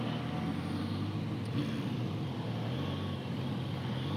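Motorcycle engine running steadily at idle, with city traffic passing close by.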